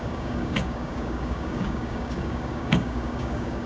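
Steady low background hum with a faint constant tone, broken by two brief clicks, one about a second in and another about three seconds in.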